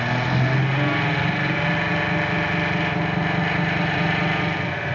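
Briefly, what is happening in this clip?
HillCo UltraMax 18-frame honey extractor running empty, its three-phase electric motor and gear drive humming steadily as the reel spins up to speed. The run is smooth and steady, without any jerking.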